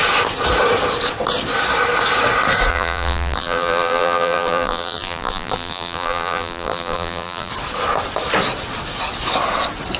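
Chalk writing on a blackboard: faint scratchy strokes broken by light, irregular taps as the letters are formed.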